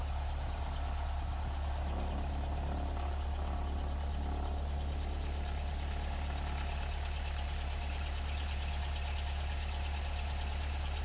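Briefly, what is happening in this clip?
Cessna 152's four-cylinder Lycoming engine and propeller droning steadily.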